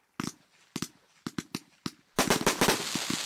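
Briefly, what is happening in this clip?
Consumer fireworks battery (El Gato Fiesta Grande) firing.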